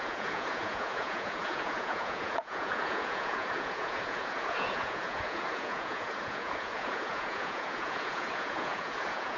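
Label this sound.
river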